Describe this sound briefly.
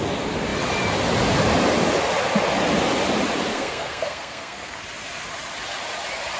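Sea waves breaking and washing up a sandy beach.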